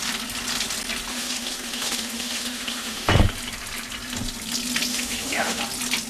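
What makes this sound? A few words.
shower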